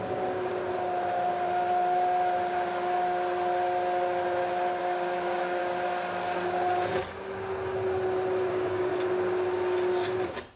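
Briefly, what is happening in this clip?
Handheld immersion (stick) blender running in a saucepan, puréeing hot pea and courgette soup.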